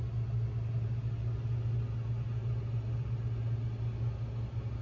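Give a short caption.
Combine harvester's diesel engine running with a steady low drone, heard from inside the cab.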